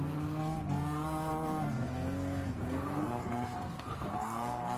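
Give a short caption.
Drift cars in a tandem run on a wet track, heard from inside the chasing car: engines revving up and falling back over and over as the cars slide, with tyre squeal.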